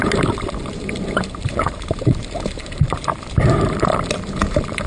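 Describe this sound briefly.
Underwater sound picked up through an action camera's waterproof housing: irregular muffled knocks and rushes of water while a speared fish is handled on the spear shaft.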